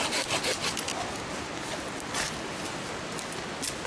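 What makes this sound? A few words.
hand saw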